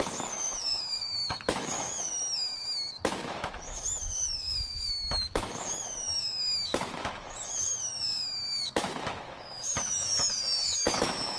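Flashing Fireworks' "Friggin Crickets" firework firing shot after shot, about one every second and a half, each sharp report followed by a whistle falling in pitch for about a second. Near the end two shots go off almost together.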